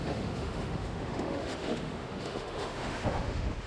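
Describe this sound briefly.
Wind buffeting the microphone over waves washing against a rocky shore, with a few light knocks and rustles of handling.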